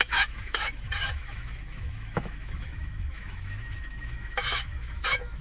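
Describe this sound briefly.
White plastic rice paddle scraping and knocking against a pan and a plastic food container as fried rice is scooped and transferred. The strokes come irregularly, in clusters, over a steady low hum.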